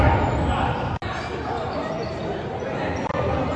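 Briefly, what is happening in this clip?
Basketball game in a large gym: the ball bouncing on the hardwood floor and players' feet moving, with voices of players and spectators echoing through the hall.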